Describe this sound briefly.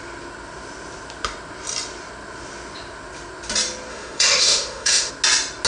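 Metal spatula scraping and knocking against an enamelled cast-iron casserole pot as food is lifted out.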